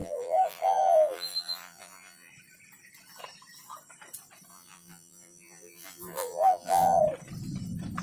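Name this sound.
dove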